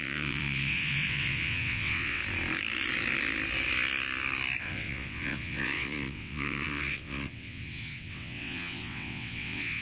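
Several motocross bikes' engines revving up and down as they ride a dirt track, the pitch repeatedly rising and falling through corners and jumps.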